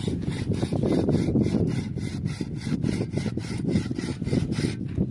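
Fast rhythmic rubbing or scraping strokes, about five a second, easing off near the end.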